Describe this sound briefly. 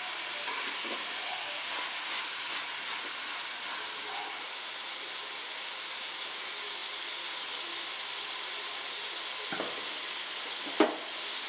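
Chopped cabbage, carrot and onion frying and sizzling in an aluminium pot while a metal ladle stirs and scrapes them. Sharp knocks of the ladle against the pot come through.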